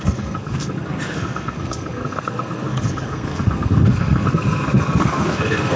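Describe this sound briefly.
Street ambience: a motor vehicle engine running.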